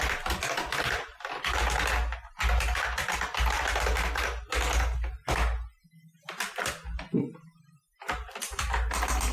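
Typing on a computer keyboard: quick runs of keystrokes with short breaks, slowing to a few scattered key presses a little past the middle, then another quick run near the end.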